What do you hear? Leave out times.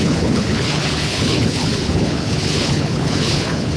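A moving boat's wake churning and rushing along the hull, with wind buffeting the microphone and a steady low engine hum underneath.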